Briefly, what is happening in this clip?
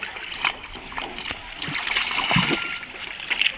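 Irregular splashing and sloshing of water as a hooked fish thrashes at the surface on the line.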